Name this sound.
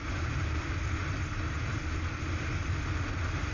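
motorcycle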